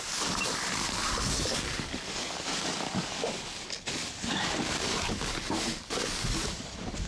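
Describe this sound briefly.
Rummaging through rubbish in a dumpster: irregular rustling and knocking as bags, paper and containers are handled and moved about.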